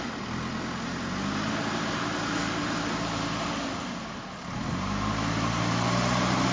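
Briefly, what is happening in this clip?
JCB 3DX backhoe loader's diesel engine running steadily as the machine grades soil with its front bucket.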